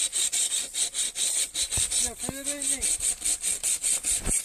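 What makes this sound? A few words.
hand saw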